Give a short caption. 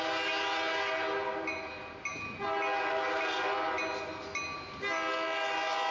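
Locomotive air horn on GP40X 4056 blowing a string of long blasts with brief gaps, each a loud chord of several tones, sounded as the train approaches grade crossings.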